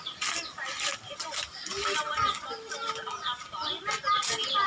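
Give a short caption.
Birds calling.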